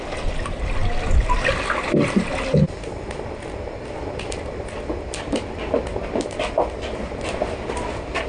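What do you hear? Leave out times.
Water poured from a jug into a large aluminium pot.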